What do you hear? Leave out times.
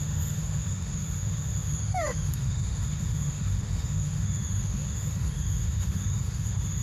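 Forest ambience: a steady high insect drone over a low rumble.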